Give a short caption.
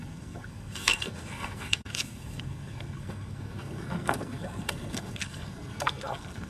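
A kayak being handled and paddled.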